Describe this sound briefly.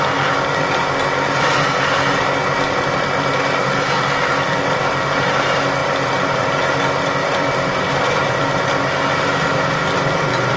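Wood lathe running with a steady hum as a small wooden spindle turns.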